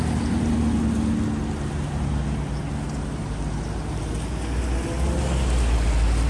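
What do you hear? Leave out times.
Cars driving past at low speed.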